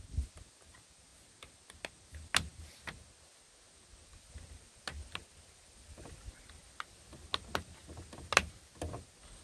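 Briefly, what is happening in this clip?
Dell Inspiron 15 7567 plastic screen bezel being handled and pressed onto the laptop lid, making scattered sharp clicks and snaps as its clips seat.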